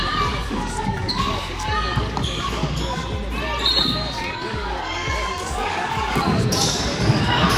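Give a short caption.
Live gym sound of a basketball game: a ball bouncing on the hardwood court, with indistinct voices of spectators and players echoing in the large hall.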